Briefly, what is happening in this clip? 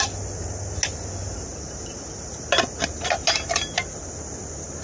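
A steady high insect chorus of trilling crickets.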